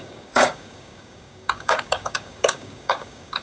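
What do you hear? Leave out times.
Computer keyboard typing.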